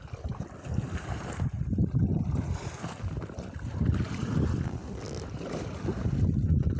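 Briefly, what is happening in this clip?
Wind buffeting the microphone in uneven gusts, with water washing against the hull of a small boat under way.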